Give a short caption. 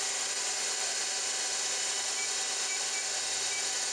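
KIA CNC turning center running, its spindle turning at speed with a steady whine of several high tones over a mechanical hiss.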